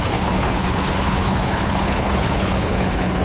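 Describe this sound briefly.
Honda CB1000R's inline-four engine running steadily while riding, its pitch shifting slowly with the throttle.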